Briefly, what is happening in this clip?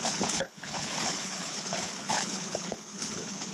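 Forest insects buzzing steadily.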